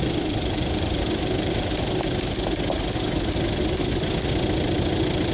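Hyundai Galloper SUV engine idling steadily, with a run of sharp high ticks from about one and a half seconds in to about four and a half seconds. The engine sound drops slightly near the end.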